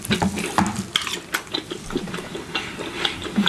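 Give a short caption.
Close-miked chewing of a tomahawk ribeye steak eaten off the bone: irregular mouth clicks and chewing noises throughout.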